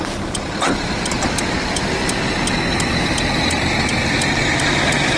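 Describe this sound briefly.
Highway traffic heard from a moving car: tyre and engine noise.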